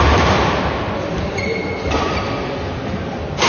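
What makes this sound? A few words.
badminton racket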